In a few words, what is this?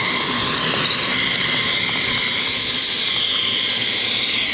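steam locomotive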